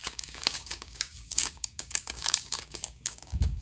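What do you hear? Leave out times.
Foil booster pack wrapper of a Pokémon trading card pack being crinkled and torn open, a dense run of sharp crackles.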